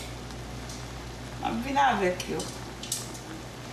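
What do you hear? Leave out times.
Metal kitchenware clinking.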